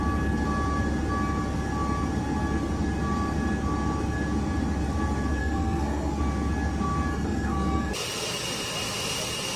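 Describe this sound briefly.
Steady machinery noise in a military transport's cargo hold as a fire truck is driven aboard: a deep rumble with steady tones and a repeating beep.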